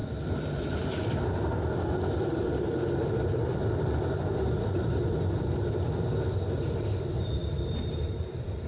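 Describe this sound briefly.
E-class low-floor tram passing close by on street rails: a rumble of steel wheels on track with a steady high whine.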